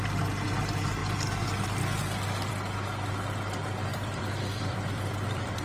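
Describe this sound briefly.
Beko WMB81341LS washing machine running: water pouring and trickling inside it over a steady low hum.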